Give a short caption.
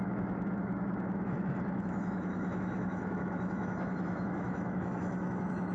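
Tarumi Railway Hi-Mo 330 diesel railbus running along the line, heard from inside the car: its diesel engine holds a loud, steady drone with a constant hum, under a dense rumble of running noise.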